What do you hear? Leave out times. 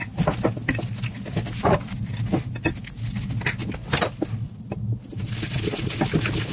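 Small metal parts of a Carcano rifle being scrubbed and scraped by hand to clean off rust and grime after boiling: scratchy scrubbing strokes with frequent sharp clicks and taps of metal.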